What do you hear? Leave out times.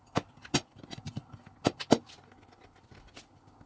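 Irregular light taps and knocks of hands pressing pie dough flat on a plastic cutting board, over a faint steady hum. The loudest, a dull thump, comes late on.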